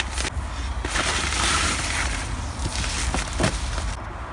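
Packaging being handled: a drawstring fabric bag and bubble wrap rustling and crinkling as a boxed phone is pulled out, with one sharp knock about three and a half seconds in.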